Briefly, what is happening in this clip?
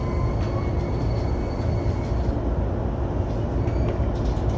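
E233-1000 series electric train running on the rails: a steady low rumble.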